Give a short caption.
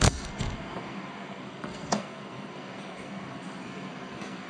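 Small FPV drone (GEPRC Cinelog 35 cinewhoop) crashing.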